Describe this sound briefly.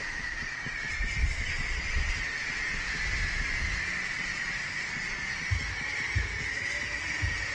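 Fireworks hissing steadily as spark-trailing shells rise, with several dull low thumps at irregular intervals.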